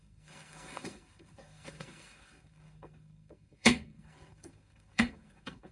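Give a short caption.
Click-type torque wrench, loaded by a weight hanging from its handle, giving three sharp metallic clicks as it breaks over at its set torque during a calibration check.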